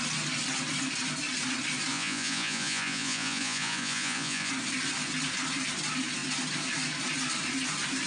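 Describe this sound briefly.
Many cowbells and small goat bells shaken at once by a large group of children, a dense, steady clanging with no pause.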